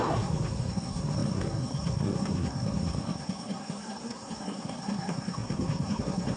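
1959 Ford F250's six-cylinder truck engine idling with an even, rhythmic beat. It is on its first run after sitting about three years, a cold start.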